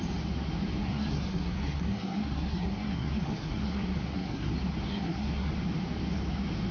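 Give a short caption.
Diesel railcar engines idling while the train stands at the platform: a steady low drone that does not change, with scattered short high chirps above it.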